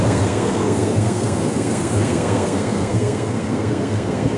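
Keikyu commuter train running across a steel truss railway bridge, a steady rumble of wheels and running gear.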